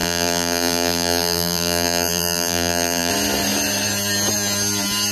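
Snap-on 14.4 V cordless inline die grinder with a cutoff wheel running and grinding through square metal tubing, a loud steady whine with grinding noise. It cuts off suddenly at the end, when the tool's overload safety shutoff trips under cutting pressure.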